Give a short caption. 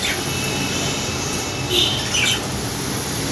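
Cockatiels giving a few short, high chirps.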